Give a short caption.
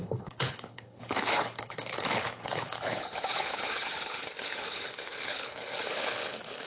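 Plastic yogurt cups set down into a clear plastic bin with several sharp clicks and knocks.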